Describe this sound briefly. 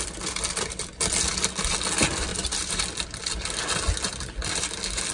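Rice Krispies cereal being poured out of its box and plastic liner: a steady rustle and patter of dry puffed rice with crinkling plastic.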